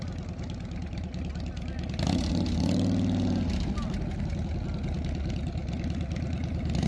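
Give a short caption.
Engines of a Ford Model T speedster and a cruiser motorcycle running at low speed on a gravel drive, swelling louder several times as they are revved and pull away.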